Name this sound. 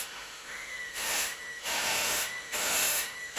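sander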